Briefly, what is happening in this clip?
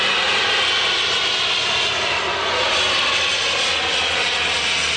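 De Havilland Canada Dash 8 turboprop airliner landing and passing close by: its twin turboprop engines and propellers drone loudly and steadily, with a sweeping, phasing tone as the aircraft goes past.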